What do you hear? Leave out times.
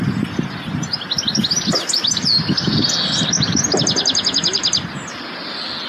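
A songbird singing a quick phrase of high notes that ends in a fast, evenly spaced trill, over a low, uneven rumble of wind noise.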